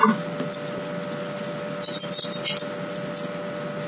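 A light click, then from about two seconds in faint, repeated scratching strokes of a hobby knife blade drawn across a Kevlar-thread battery strap. The Kevlar weave resists the cut.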